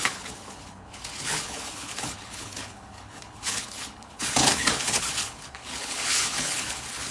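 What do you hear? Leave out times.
A cardboard box and its packing being handled and pulled apart to unpack a steel dip attachment: irregular crackling and rustling with several sharp knocks.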